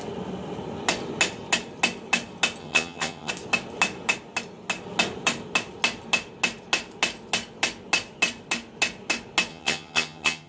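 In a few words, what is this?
hammer on anvil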